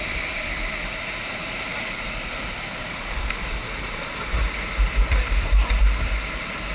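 Whitewater of a mountain stream rushing steadily down a rock cascade. In the second half, a run of low thumps rises over the water noise.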